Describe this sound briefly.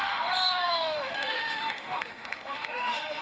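People yelling at a football game.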